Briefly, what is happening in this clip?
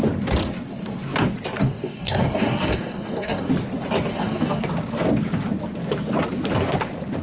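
Irregular knocks and clunks on a fibreglass boat while a line is hauled hand over hand through an overhead pulley, over a steady wash of water and wind.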